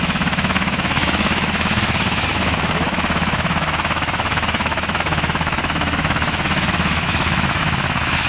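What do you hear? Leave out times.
Sikorsky HH-60G Pave Hawk helicopter running on the ground, its twin engines and turning main and tail rotors holding a steady sound.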